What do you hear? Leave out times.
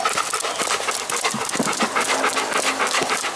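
Golden retrievers panting close to the microphone, with rapid quick clicks of claws on the pavement as they walk.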